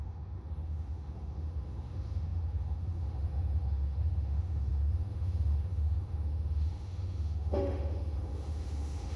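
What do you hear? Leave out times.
Union Pacific intermodal freight train going by, its diesel locomotives making a deep, steady rumble.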